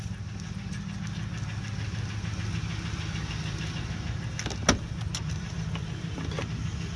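Pickup truck engine idling steadily, a low even hum, with a single sharp click about five seconds in.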